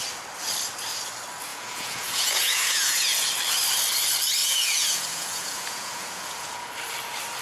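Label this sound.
RC car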